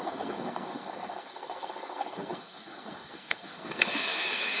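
Outdoor lakeside ambience: wind rustling through reeds with a soft hiss and a few faint ticks. About four seconds in, a steadier, louder high-pitched buzz joins in.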